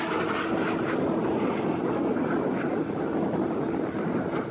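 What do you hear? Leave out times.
F-16 Fighting Falcon fighter jets flying past.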